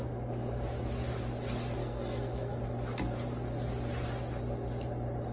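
A few light clicks of chopsticks against an open metal sardine tin, the sharpest a little past halfway, over a steady low hum.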